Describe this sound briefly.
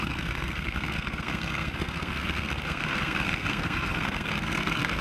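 Racing kart engine running hard, heard close up from the kart itself.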